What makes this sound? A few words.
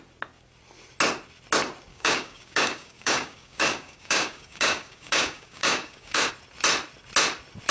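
hammer on anvil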